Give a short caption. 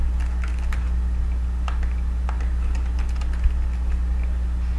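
Computer keyboard typing: irregular, sparse keystrokes as a user ID and password are entered, over a steady low electrical hum.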